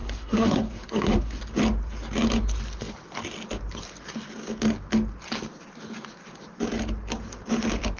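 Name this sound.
knife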